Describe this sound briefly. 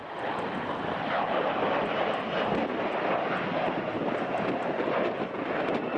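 Jet airliner engines.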